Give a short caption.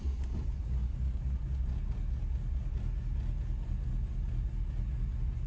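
A Chevrolet Corsa Classic's four-cylinder petrol engine starting up and idling.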